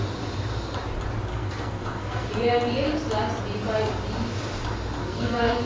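A voice speaking faintly, with a steady low hum underneath.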